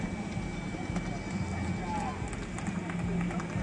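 Outdoor crowd background: faint distant voices and chatter with scattered light ticks, over a low steady hum.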